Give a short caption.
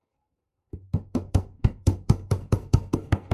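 Pneumatic nail gun firing nails into pine boards: many sharp shots, some single and some in quick runs.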